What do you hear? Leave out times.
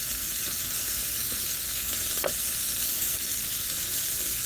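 Yakiniku meat sizzling in a small pan on a portable burner, a steady frying hiss. Tongs tick against the pan now and then.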